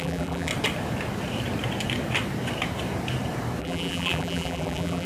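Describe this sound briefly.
Light plastic clicks and taps at irregular intervals as plastic electrical switch and indicator modules are handled and pressed into a plastic switchboard plate.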